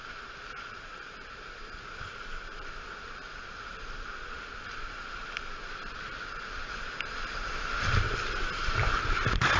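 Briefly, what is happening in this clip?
Whitewater rapids rushing steadily around a kayak.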